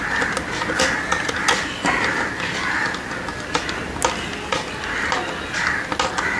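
Screwdriver working a terminal screw on a plastic switch board: faint, irregularly spaced clicks and ticks, about ten in all, with light handling noise.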